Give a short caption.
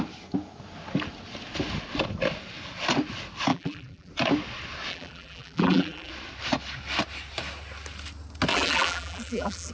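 Shovel mixing wet cement mortar in a steel wheelbarrow. The blade scrapes and knocks against the tray at an irregular pace, with the wet mix slapping and grinding.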